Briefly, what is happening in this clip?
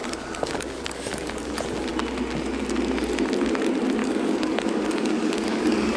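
Snowplow passing by.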